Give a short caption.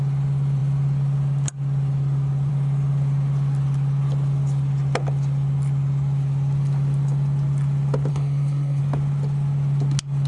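A steady low hum throughout, with a few light clicks as the fuel line and electrical connector are pushed back onto the top of the fuel pump module.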